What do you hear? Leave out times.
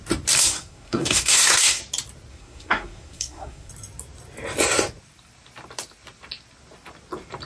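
Chopsticks clicking and scraping against a foil-lined tray and dishes in scattered bursts, picking up small leftover bits of noodles, with chewing between.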